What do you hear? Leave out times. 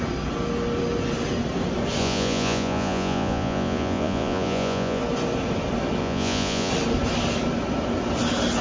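Brother TC-22B CNC drilling and tapping center running with a steady mechanical whir and hum, broken by four short hissing bursts.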